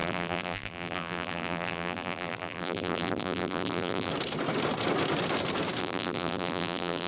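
Hail and heavy rain pelting down: a dense hiss of rain packed with the sharp ticks of hailstones striking the ground and hard surfaces. Near the end it turns into a brighter, higher hiss.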